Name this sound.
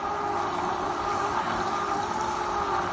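motor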